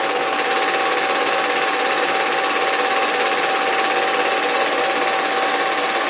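A small machine running steadily, with a constant whine over an even whirring hiss.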